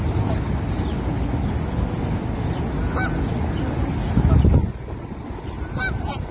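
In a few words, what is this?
goose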